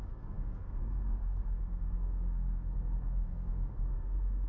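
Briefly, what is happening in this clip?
Car driving at low speed, heard from inside the cabin: a steady low rumble of engine and tyres on the road.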